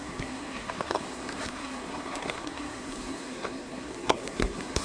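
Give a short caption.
A Jindo dog chewing and biting pieces of boiled pork, with scattered short, sharp clicks of its jaws. A steady low hum runs underneath.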